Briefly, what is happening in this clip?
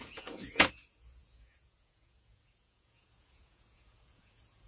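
0.8 mm copper wire ends being snipped with flush cutters: a few sharp, separate snips spread out, with rustling as the wire, pendant and tools are handled between them.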